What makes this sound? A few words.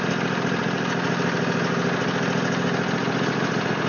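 tractor engine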